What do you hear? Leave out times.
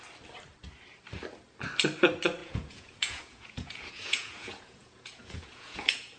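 A dog moving about on a quilted couch cover: scattered soft thumps of paws and rustling fabric.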